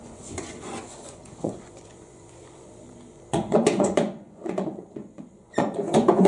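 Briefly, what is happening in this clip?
Metal baking tray being slid into an oven, knocking and scraping against the oven's shelf rails in bouts of clatter.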